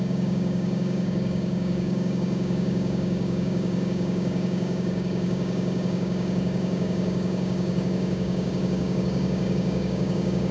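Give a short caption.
Peterbilt 379's Caterpillar diesel engine running steadily as the truck drives.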